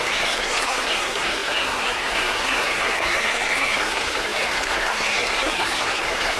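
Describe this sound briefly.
Steady rushing of running water.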